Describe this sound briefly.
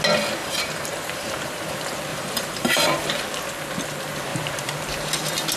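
A metal spoon scraping and knocking against a cooking pot and pan as food is spooned into the pot, four short scrapes, the last and loudest longer, over a steady low hiss.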